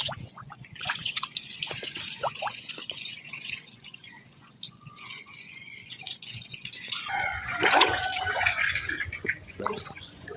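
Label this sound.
rooster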